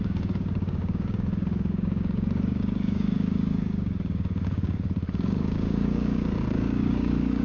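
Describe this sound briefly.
Quad bike (ATV) engine running steadily as the quad is ridden.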